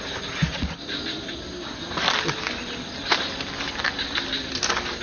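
A person climbing down a coconut palm: scattered knocks and scrapes of hands and feet against the trunk and fronds. A steady high insect drone runs behind.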